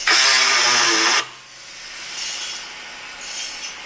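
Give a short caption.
Cordless drill running at a steady pitch, drilling holes through the snowmobile's running board.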